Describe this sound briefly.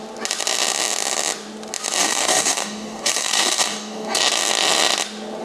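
MIG welding arc from a Longevity Migweld 140, crackling in a run of short stitch welds on steel tubing.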